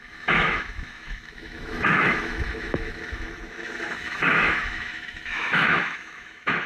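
Steam locomotive exhaust chuffing slowly: five heavy chuffs, each sharp at the start and then fading, at uneven gaps of one to two and a half seconds, with a single sharp click about three seconds in.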